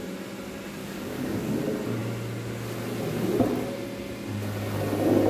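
Wide metal floor squeegee pushed in repeated strokes across a soaked, soapy rug, swishing water and foam out of the pile. Each stroke swells and fades, with the loudest about halfway through and near the end, over a low steady hum.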